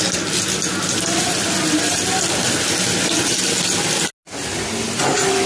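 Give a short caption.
Batter-coated soya chunks frying in hot oil in a kadai.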